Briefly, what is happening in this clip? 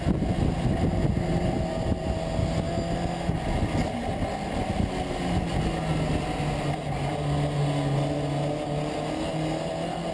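Racing pickup truck's engine heard from inside the cockpit under race load.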